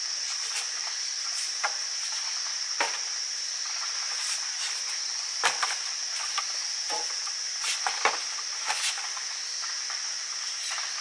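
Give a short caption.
Steady, high insect chorus of the forest. Scattered knocks and taps come from a long bamboo pole being handled and from steps on rock and bamboo slats.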